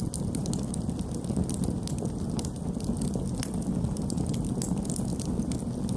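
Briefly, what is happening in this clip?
Wood campfire burning: a steady low rush of flames with frequent, irregular sharp crackles and pops from the burning wood.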